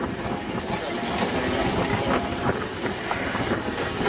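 A 7.5-inch gauge ride-on miniature train rolling along its track, its wheels clattering steadily over the rails.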